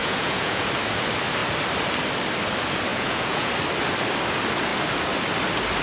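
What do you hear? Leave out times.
Fast-flowing river running over rocky rapids, a steady loud rush of whitewater heard from right at the water's edge.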